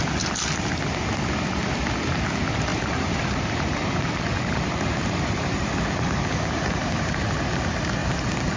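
Steady rain with many small drops pattering on an umbrella held just above the phone, and one sharper tap about 0.4 s in.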